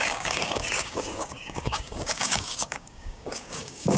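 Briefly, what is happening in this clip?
Close, irregular rustling and crinkling from hands handling wrapping material, with scattered clicks and scrapes.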